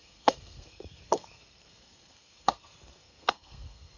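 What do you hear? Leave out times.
Hults Bruk 24-inch bushcraft axe, a 1¾-pound Swedish-steel head on a wooden handle, chopping into a felled sapling.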